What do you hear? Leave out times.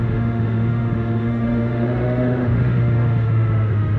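Motorcycle engine heard from the rider's seat.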